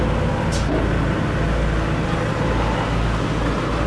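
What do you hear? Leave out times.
Steady low outdoor background rumble.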